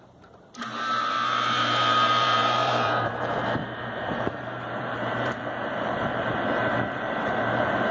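A Trane heat pump's outdoor unit starting suddenly about half a second in as its contactor is pushed closed: a steady hum with a whine that fades after a couple of seconds, then the newly replaced condenser fan motor running with a steady rush of air.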